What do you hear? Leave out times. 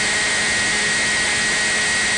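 Propeller motor of a small aircraft running steadily under a loud wind hiss, with a high whine above the hum.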